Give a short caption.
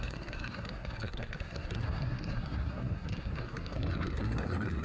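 Mountain bike rolling fast downhill on a gravel and dirt track: knobbly tyres crunching over stones and the bike rattling over bumps, with wind buffeting the handlebar-mounted microphone.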